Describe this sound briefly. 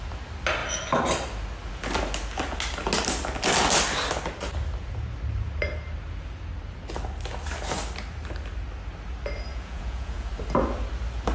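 Handling sounds of a ribbed glass tumbler and glass straw on a stone countertop: scattered light clinks and taps.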